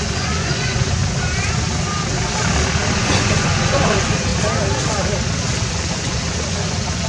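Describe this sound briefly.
People talking in the background over a steady low rumble, with a few short high chirps early on.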